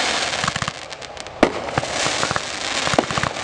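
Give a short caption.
Fireworks finale.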